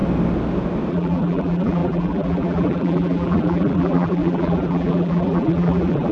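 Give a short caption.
Car driving at a steady speed: a continuous rush of tyre and road noise under a steady low drone.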